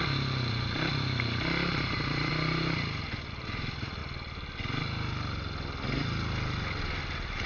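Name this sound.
motorcycle engine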